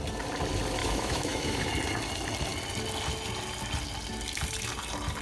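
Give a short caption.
Just-boiled water poured from a stainless steel saucepan into a ceramic mug over a tea bag: a steady splashing stream of liquid.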